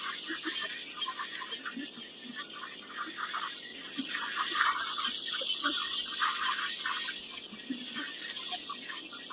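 A large herd of wildebeest grunting, many short calls overlapping continuously, over a steady background hiss.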